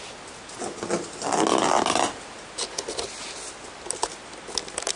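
A cat batting and scrabbling at a tennis ball on a wooden floor: a scuffling burst about one and a half seconds in, then scattered light taps.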